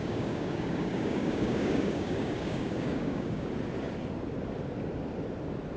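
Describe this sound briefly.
Heavy ocean surf breaking and churning against rocks: a loud, steady rush of water.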